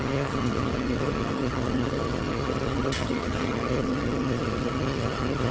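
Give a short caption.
A metal spatula scraping and knocking against a large steel wok as chicken pieces are stirred, about ten sharp clinks at irregular intervals. Underneath is a loud, steady machine drone with a low hum.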